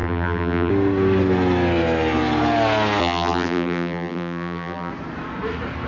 Warm up ... mixture of 990cc four strokes and 500cc two strokes ... Starkeys ... Donington Park ... warm up and associated noise ... Sony ECM 959 one point stereo mic ... to Sony Minidisk ...